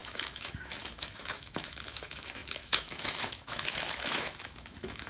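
Clear plastic wrapping crinkling and crackling as hands peel it off a small cardboard box, with a sharper crackle about two and a half seconds in.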